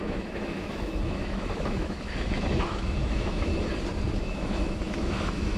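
Mountain bike rolling down a dirt trail: a steady rumble of tyres on dirt and wind buffeting an action camera's microphone, with the bike rattling over the ground.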